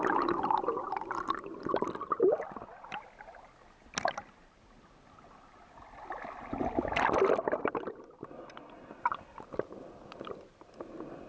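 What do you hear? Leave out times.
Water noise picked up by an action camera in a waterproof housing, in and under a river's surface. There are irregular stretches of sloshing water.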